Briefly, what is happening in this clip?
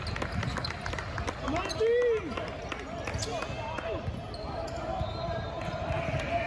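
A basketball being dribbled on a hardwood court amid the steady murmur of voices, echoing in a large gym.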